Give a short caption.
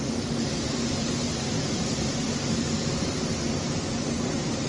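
Compressed-air spray gun hissing as it lays on 2K primer, over a steady low rumble of the spray booth's ventilation.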